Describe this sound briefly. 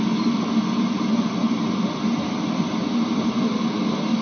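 BR Standard Class 4MT 4-6-0 steam locomotive 75078 standing with steam escaping, a steady hiss of blowing-off steam.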